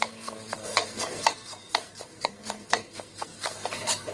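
Kitchen knife chopping spring onions on a cutting board: quick, uneven taps of the blade on the board, about four a second. A steady low hum runs underneath.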